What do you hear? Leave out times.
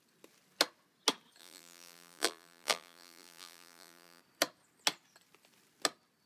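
Hand-struck mason's tool chipping a sandstone quoin to a stugged finish.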